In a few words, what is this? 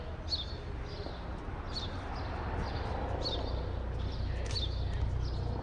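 helicopter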